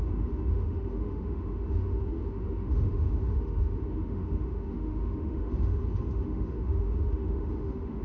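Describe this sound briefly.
Boeing 737 MAX 8 engine and airflow noise heard inside the passenger cabin: a loud, steady, deep rumble with a constant low hum over it.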